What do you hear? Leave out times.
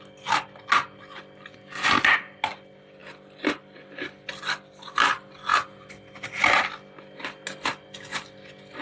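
Freezer frost being bitten and chewed close to the microphone.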